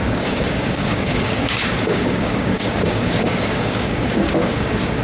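Thin plastic wrapping crinkling and rustling as hands pull and press on it, with scattered light taps and clicks.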